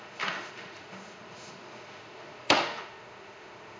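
Knocks of flat-pack cot panels being stood up and pushed together: a lighter knock about half a second in, then a sharp, louder knock about two and a half seconds in.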